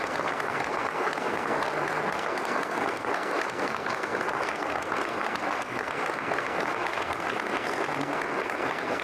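An audience applauding steadily: many hands clapping together, dying away at the very end.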